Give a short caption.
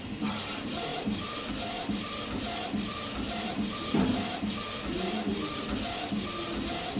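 A4 UV flatbed inkjet printer running a print job, its print-head carriage shuttling back and forth in a fast, even, repeating rhythm.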